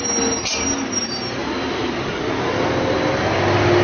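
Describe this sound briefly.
Hino heavy truck's diesel engine running as it passes at low speed.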